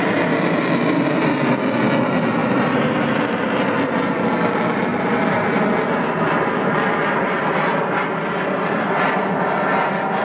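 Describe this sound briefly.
Single-engine F-16 fighter jet flying overhead, its turbofan a loud continuous roar. The tone sweeps slowly up and down as the jet passes.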